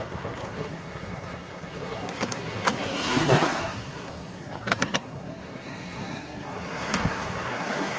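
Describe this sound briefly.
Small waves washing onto a sandy beach.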